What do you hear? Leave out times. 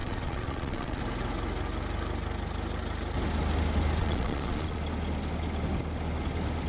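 1914 Ford Model T's four-cylinder engine. A faint hum with a couple of clicks comes first.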